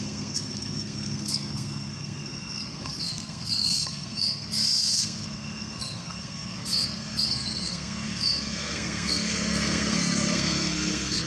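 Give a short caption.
Motor traffic passing.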